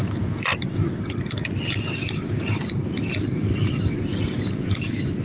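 Spinning reel being wound in to retrieve a cast lure: a sharp click about half a second in, then faint, irregular ticking from the reel as the handle is turned.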